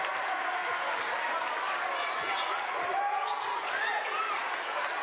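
A basketball dribbled on a hardwood gym floor, with short sneaker squeaks, over a steady din of crowd voices.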